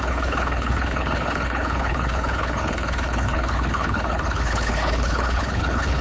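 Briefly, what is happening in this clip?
Tractor engine running and idling with a low rumble, heard in several segments joined by abrupt cuts.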